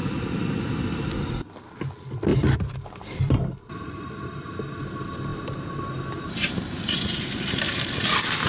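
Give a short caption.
A king salmon fillet frying in oil in a pan on a camp stove.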